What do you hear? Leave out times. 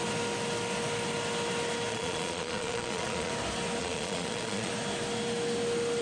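Limtech Centaurus CNC router machining ABS plastic: the spindle, set to 12,000 rpm, runs with a steady whine and several steady tones while the cutter throws off chips.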